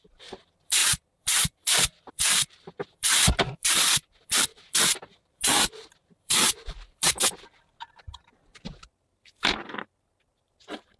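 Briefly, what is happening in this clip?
Gravity-feed air spray gun hissing in repeated short bursts as the trigger is pulled and released, spraying paint.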